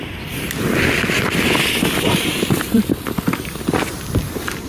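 A cube firecracker's fuse hissing as it burns after being lit with a jet-flame lighter, with footsteps crunching on gravel.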